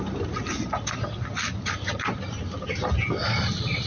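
Old rusty rice thresher's spiked drum spinning on its chain drive, with faint, irregular ticks and light scrapes from the turning mechanism.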